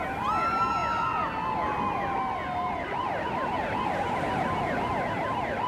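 Several emergency-vehicle sirens sounding at once, one in a slow rising-and-falling wail and another in a rapid yelp, their pitches overlapping.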